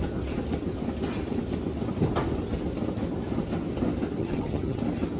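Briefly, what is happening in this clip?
DeLaval milking machine running in a milking parlour: a steady hiss and rumble from the vacuum system with scattered clicks and clatter from the milking units.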